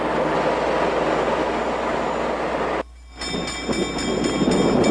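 A steady rumbling hiss, then after a brief cut a locomotive bell ringing, struck over and over in quick succession, over a louder low rumble.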